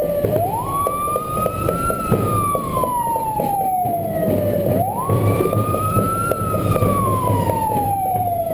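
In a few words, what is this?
siren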